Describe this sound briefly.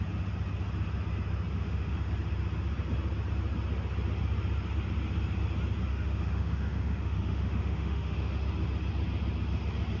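GMCU-15 diesel-electric locomotive running light during shunting. It makes a deep, steady engine drone that grows louder as it approaches.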